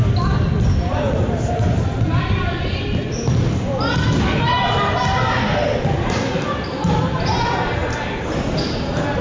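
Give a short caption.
A basketball bouncing on a hardwood gym floor, with voices calling out during play, all echoing in a large gymnasium.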